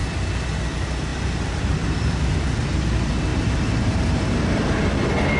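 Jet engines of a widebody twin-jet airliner, which the mechanic takes for an Airbus A310, at takeoff thrust as it lifts off: a loud, steady, deep engine noise, with a high whine coming in near the end and dropping slightly in pitch.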